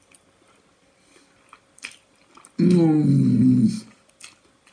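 Light clicks of a fork against a plate of spaghetti, then, a little under three seconds in, a man's drawn-out hummed "mmm" lasting just over a second as he tastes the pasta.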